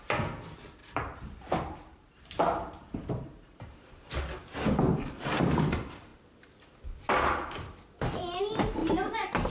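Old wooden tongue-and-groove boards being handled and stacked, with a series of sharp wooden knocks and clatters as boards are set down. Voices talking come in near the end.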